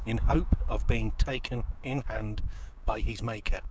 Headstone in Bolsover Church Graveyard
Inscription on headstone by the side of Bolsover Parish Church
Derbyshire, UK, 14 September